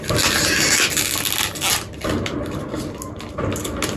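A small gift box being opened by hand: paper and cardboard crinkling and scraping, with a few sharp clicks in the first two seconds, then quieter handling.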